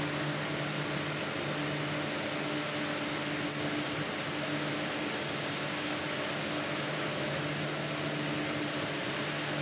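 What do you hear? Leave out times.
Steady fan-like rushing and low electrical hum of running equipment in the mechanical room, the hum slowly fading and swelling.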